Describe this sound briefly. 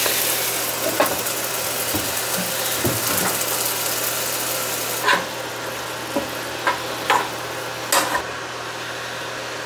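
Little smokies (cocktail sausages) frying in a small pan.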